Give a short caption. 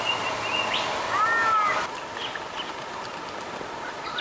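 Wild birds calling.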